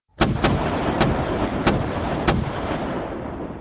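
A loud burst of gunfire: about five sharp shots at uneven spacing over a dense rumble that fades away slowly.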